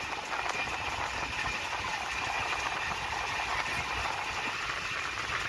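Passenger train running along the track, heard from on board: a steady rumble with a rushing noise over it.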